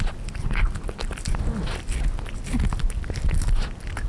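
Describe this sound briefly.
Russian Blue cat gnawing and chewing a pork rib bone, with irregular crunches and clicks of teeth on bone and meat.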